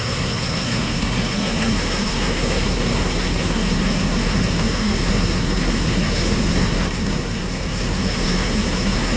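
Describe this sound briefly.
Cummins diesel engine idling steadily after a cold start.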